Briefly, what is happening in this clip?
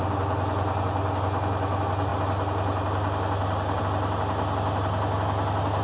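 Hoover Dynamic front-loading washing machine spinning: a steady low hum under a thin high motor whine that rises slowly and evenly as the drum gathers speed.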